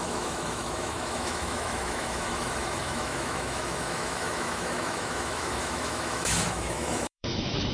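Butane gas torch running, a steady hiss of flame playing on a laptop circuit board. About six seconds in, a sudden loud burst fades over half a second; after a brief dropout the sound plays in reverse, swelling louder toward the end.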